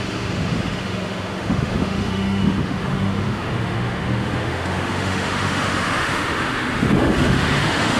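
Road traffic: car engines idling and pulling away, with a steady engine hum close by and a louder vehicle passing about seven seconds in.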